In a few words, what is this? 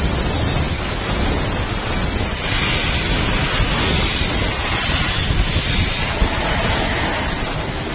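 spray gun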